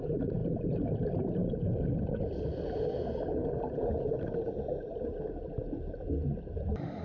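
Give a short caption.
Scuba regulator breathing heard underwater.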